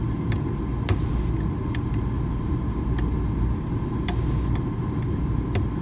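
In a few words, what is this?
lock pick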